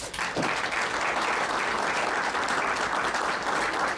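Audience applauding: many people clapping together, breaking out suddenly and holding steady.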